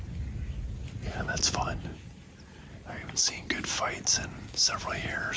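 A person whispering a few hushed words, with sharp hissing 's' sounds. There is a brief phrase about one and a half seconds in and a longer one from about three seconds.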